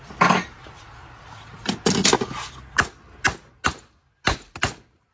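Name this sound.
hammer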